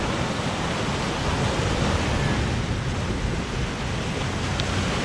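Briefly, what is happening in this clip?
Small ocean waves breaking and washing up on a sandy beach.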